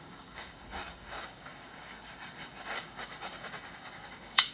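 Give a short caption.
Steady hiss of a handheld heat tool passed back and forth over wet epoxy resin to pop surface bubbles.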